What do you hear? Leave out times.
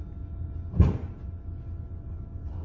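Knocks and clicks of bed-frame parts being handled during assembly, over a steady low hum.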